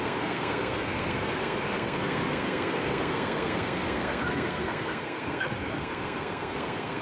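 Sea surf washing in and breaking over the shallows, a steady rush of waves, with people's voices faintly in the background.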